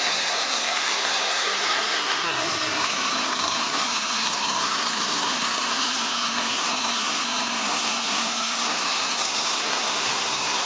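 Mud bog truck engine held at high revs as the truck powers through a mud pit. The pitch drops about two seconds in, then holds high and steady, edging up near the end.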